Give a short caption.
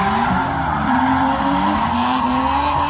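Two drift cars sliding in tandem, their engines revving up and down at high revs while the tyres squeal continuously.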